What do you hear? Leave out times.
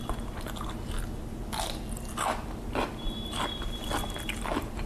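Close-miked chewing of rice and fish curry eaten by hand, with many small, sharp mouth clicks throughout.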